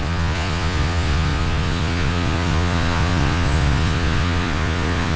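Steady low outdoor background rumble with faint, distant voices mixed in.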